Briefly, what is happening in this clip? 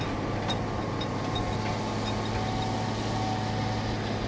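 John Deere 8770 four-wheel-drive tractor's diesel engine running steadily under load while pulling an anhydrous ammonia applicator toolbar through the field.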